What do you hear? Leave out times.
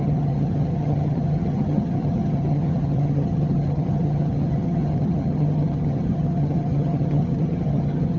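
Airbus A320 cabin noise on approach: the jet engines and the rush of air make a loud, steady rumble, with a faint steady whine running through it.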